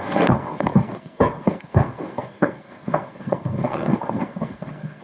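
A small dog's paws thumping and pattering on carpeted stairs: a string of irregular soft knocks, the loudest about half a second, a second and a half and two seconds in.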